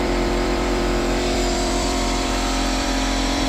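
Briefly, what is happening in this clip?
Hand tools clicking and clanking on metal during work on the engine's belt and water pump pulley.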